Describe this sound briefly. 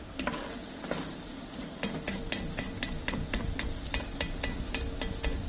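Utensil stirring and scraping a thick, sticky roux-and-tomato base in a pot as it sizzles.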